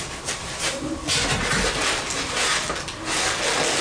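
Rustling and crinkling of packaging and handling noise as the statue's plastic head sculpt is taken out, starting about a second in and going on in irregular bursts.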